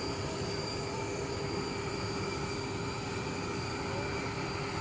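Airbus A319's auxiliary power unit running, a steady whine over a rumble.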